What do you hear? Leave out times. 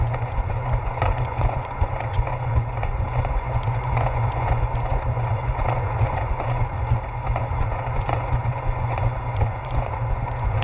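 Steady low rumble of wind buffeting and road vibration picked up by a handlebar-mounted GoPro as a bicycle rolls along a wet concrete path, with scattered small ticks and knocks.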